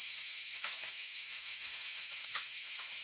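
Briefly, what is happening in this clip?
Steady, high-pitched drone of an insect chorus, unbroken and loud, with faint scattered clicks underneath.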